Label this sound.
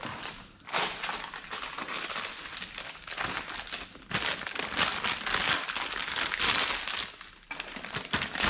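plastic bag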